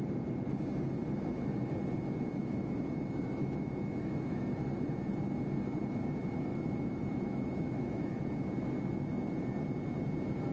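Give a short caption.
Steady cabin roar of an Airbus A320-232 in flight, heard from a window seat beside the engine: the IAE V2500 turbofan and the airflow make an even, unbroken rushing noise, with a thin steady high tone running over it.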